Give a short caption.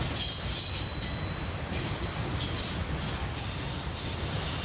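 Freight train of autorack cars rolling past with a steady rumble of wheels on rail, and high-pitched wheel squeals that come and go.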